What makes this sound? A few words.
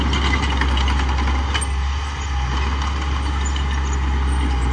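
bulldozer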